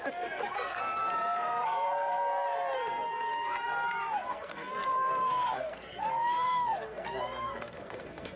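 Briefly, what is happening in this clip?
Crowd of spectators cheering and shouting, many voices overlapping.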